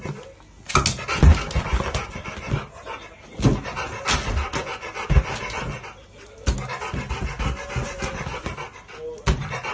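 Rottweiler panting, with several sharp knocks scattered through it, the loudest about a second in.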